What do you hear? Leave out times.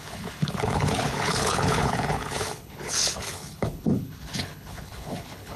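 Body sponges squeezed and kneaded by hand in a basin of soapy water: wet squelching and sloshing that swells and eases with each squeeze.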